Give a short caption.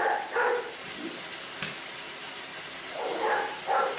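A dog barking repeatedly, in short barks grouped in twos and threes, with a few sharp knocks of a cleaver on the worktop.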